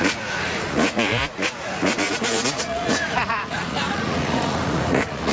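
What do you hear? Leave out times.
A crowd of motorcycles and ATVs idling and revving close by, several engines rising and falling in pitch over one another, with voices calling out among them.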